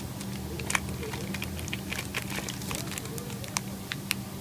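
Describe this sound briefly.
Buffalo BSKBW10BK wireless keyboard, still in its plastic film, being lifted out of its cardboard box and handled: scattered clicks and taps.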